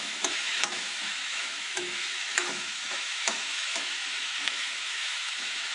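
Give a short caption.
Chopped onions, tomatoes, garlic and green chillies sizzling steadily in hot oil in a kadai over a medium gas flame.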